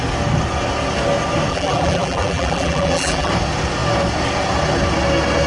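Truck engine idling steadily, with a couple of light clicks about half a second and nearly three and a half seconds in.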